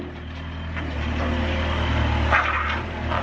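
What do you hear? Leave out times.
Mustang 940E skid steer's diesel engine running steadily, with several sharp metal clunks as the bucket is lowered and unhooked from the loader arms.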